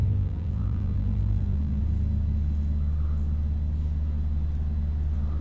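Steady low hum, with faint soft swishes of fingertips rubbing in small circles on the skin of the cheek, repeating about every two-thirds of a second as the masseter is massaged.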